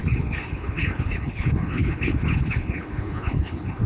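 Birds calling in quick short calls, several a second, over a low rumbling noise.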